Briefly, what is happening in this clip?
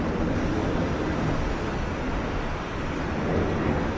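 Boeing 787-10 airliner's Rolls-Royce Trent 1000 turbofans running at low thrust as it rolls along the runway after landing.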